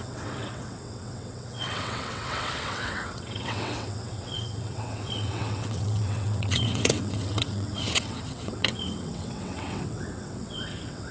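Plastic pesticide bottles knocking and rattling as they are picked out of a plastic basket and handled, with a few sharp knocks about halfway through, over steady insect chirping.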